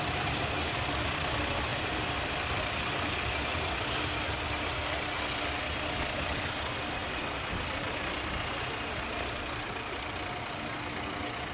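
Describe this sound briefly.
A diesel railcar passes close by with a heavy low rumble that eases off.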